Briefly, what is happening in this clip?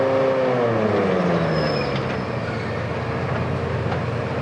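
Hitachi Kiesel KMC520 high-reach demolition excavator running at high revs with a steady whine.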